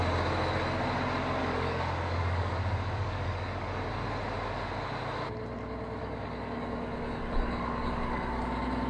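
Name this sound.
tractor engine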